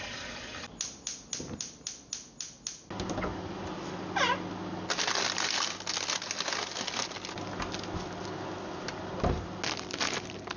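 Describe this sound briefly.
A run of kitchen sounds.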